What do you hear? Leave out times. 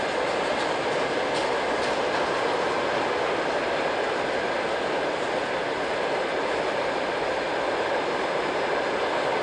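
Freight train of open wagons rolling past behind two Sr2 electric locomotives: a steady, loud rumble and rattle of wheels on rail.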